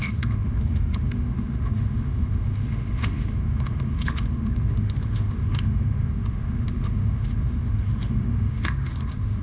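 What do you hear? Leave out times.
Scattered small metallic clicks and taps of a screwdriver and carburetor parts as a part is fitted down inside an aluminium carburetor body, over a steady low hum.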